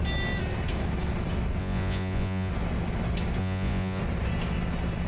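Steady low rumble of a moving road vehicle, engine and road noise, with faint ticks about every second or so.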